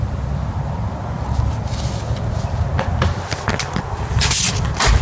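Low rumbling handling noise from a phone held against cloth, with a few sharp clicks and rustles in the second half; the loudest rustle comes near the end.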